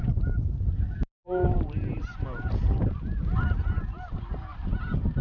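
Snow geese calling: many overlapping high-pitched honks over a low wind rumble on the microphone. The sound cuts out for a moment about a second in.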